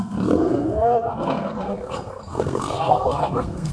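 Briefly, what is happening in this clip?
Male lions fighting over territory, roaring loudly and almost without a break as two of them pin a rival to the ground. The roars rise and fall in pitch.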